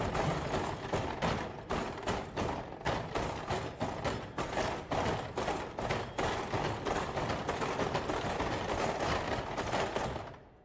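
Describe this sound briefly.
A loud knock.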